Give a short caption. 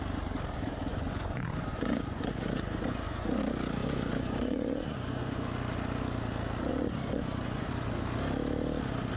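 Dirt bike engine running steadily at low, shifting throttle, heard from on the bike, with clatter and scraping as the tyres and chassis go over rocks.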